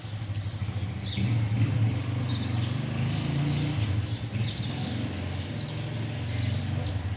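Steady low rumble of an engine running, with a few faint bird chirps.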